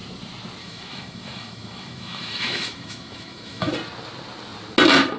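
Aluminium lid set down onto a wide aluminium cooking pan: a soft knock, then a loud metallic clatter about five seconds in that rings briefly.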